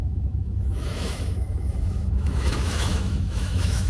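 Blankets and clothing rustling as someone shifts under the covers, in soft irregular swishes over a steady low hum.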